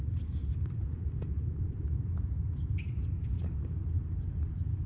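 Tennis ball being struck by rackets and bouncing in a rally on a hard court: sharp pops every second or two, over a loud steady low rumble.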